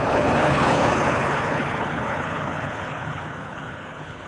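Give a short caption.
A bus drives past close by on a narrow paved road.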